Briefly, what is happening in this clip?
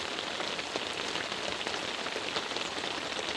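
Steady rain falling on an asphalt road and roadside vegetation, an even hiss without a break.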